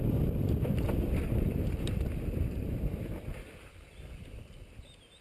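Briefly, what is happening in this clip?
Wind buffeting the microphone mixed with the rumble and rattle of a mountain bike riding fast down a dirt forest trail, with a couple of sharp knocks.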